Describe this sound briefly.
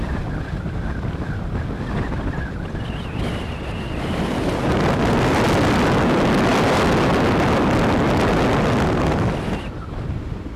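Strong hurricane wind buffeting the microphone, over a steady wash of surf.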